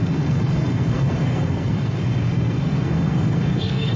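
Steady, loud street traffic noise, mostly passing motorbikes.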